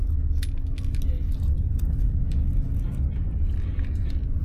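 Steady low rumble and hum of a passenger ferry's engines under way, heard inside the lounge, with a few small clicks scattered through it.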